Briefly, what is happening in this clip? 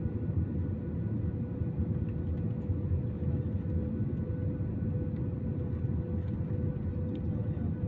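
Airliner cabin noise on final approach: the jet engines and rushing airflow make a steady drone with a constant hum tone running through it.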